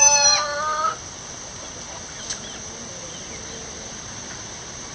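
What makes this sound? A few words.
rooster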